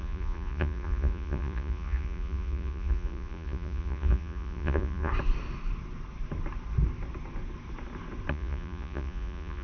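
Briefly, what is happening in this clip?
A motorcycle on the move: low, gusty rumble of wind and road noise with scattered knocks.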